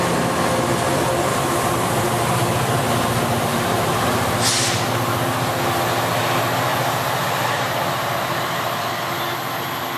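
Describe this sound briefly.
New Jersey Transit double-deck passenger cars rolling past on a curve, with a steady rumble and wheels squealing against the rail in a slowly rising tone. A few sharp clicks come from the wheels over the track.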